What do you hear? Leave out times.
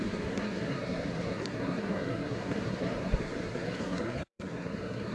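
Water rushing steadily in a spring-fed trout stream.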